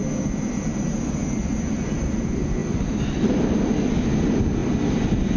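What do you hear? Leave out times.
Moscow metro train running.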